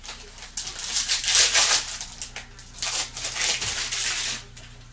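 Foil wrapper of a 2020 Panini Mosaic football card pack crinkling and tearing as it is ripped open and the cards are slid out, in two bursts of rustle.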